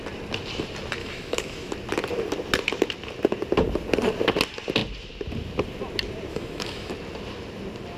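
Roller hockey play on a plastic tile rink floor: a rapid clatter of hockey sticks and puck knocking on the tiles, with inline skate wheels rolling. The clatter is densest and loudest in the middle, as the skaters come close.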